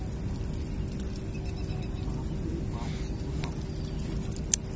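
Steady low outdoor background rumble with a faint constant hum, a few light ticks, and one sharp click near the end.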